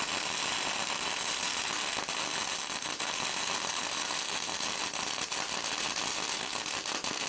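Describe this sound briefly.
Gasless flux-core MIG welding arc crackling steadily as a bead is run along a steel seam.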